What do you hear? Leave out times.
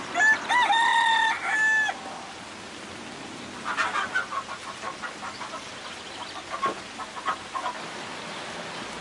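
Chickens.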